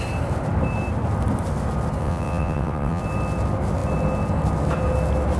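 A vehicle's reversing alarm beeping, short high beeps a little under a second apart, over a steady low engine rumble.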